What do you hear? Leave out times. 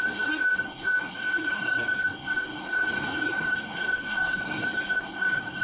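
A steady, high-pitched machine whine, one unchanging tone, over a rough mechanical noise.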